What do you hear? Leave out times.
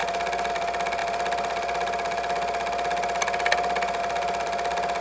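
Steady whir of a small motor: one constant mid-pitched whine over even hiss.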